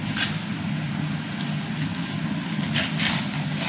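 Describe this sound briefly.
A steady low background hum with a few light clicks and taps scattered through it.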